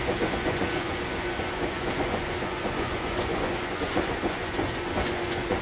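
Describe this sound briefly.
JR 115 series 1000 subseries electric train running at a steady speed, heard from inside the car: a continuous rumble with a steady tone from the MT54 traction motors and gears, and clatter of the wheels on the track.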